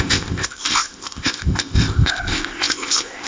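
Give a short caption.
Crisp cream wafers being bitten and chewed close to the microphone.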